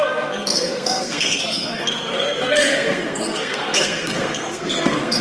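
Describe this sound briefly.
A basketball being dribbled on a hardwood gym floor during live play, with a steady hubbub of shouting players and spectators echoing in the gym.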